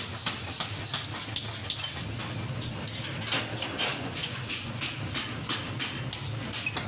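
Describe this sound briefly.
Forging machinery working hot steel.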